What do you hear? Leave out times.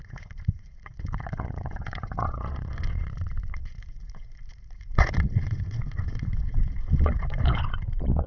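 Muffled underwater sound from a camera in a waterproof housing during a dive: low rumbling water noise with scattered clicks and a few wavering pitched sounds.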